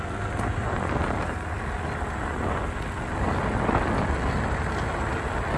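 Wind buffeting the microphone and a low tyre-and-road rumble while riding a scooter down a street at a steady cruising speed. The sound is a steady rush that swells a little around three and a half seconds in.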